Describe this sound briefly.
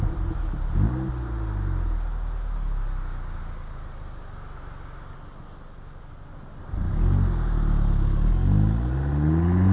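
Opel Astra J GTC 1.4 Turbo's four-cylinder engine heard at the tail through its aftermarket EDS 76 mm downpipe, 200-cell cat and Friedrich 70 mm sport exhaust while driving: several short bursts of throttle with the revs rising and dropping, over road and wind noise.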